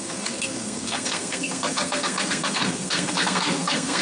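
A rapid run of light clicks and taps, several a second, starting about two seconds in after a single click, over a steady hiss and hum of machine-shop background.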